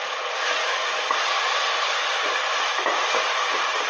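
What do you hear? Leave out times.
Fennel seeds crackling faintly in hot oil.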